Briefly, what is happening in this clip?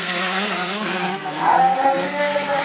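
Several motocross bikes racing on a dirt track, their engine notes rising and falling as the riders rev and shift.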